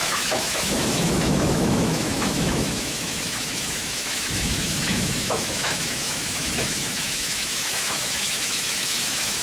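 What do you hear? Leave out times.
Heavy rain falling steadily during a summer thunderstorm, with scattered drops ticking. Several low rolls of thunder come through.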